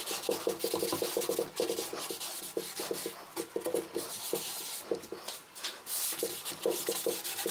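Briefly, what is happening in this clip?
A cloth rag rubbing wood finishing oil into a wooden tabletop in quick, repeated back-and-forth strokes.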